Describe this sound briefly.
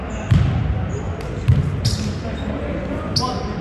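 Basketball bouncing on a sports-hall floor.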